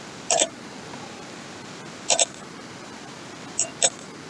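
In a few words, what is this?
computer mouse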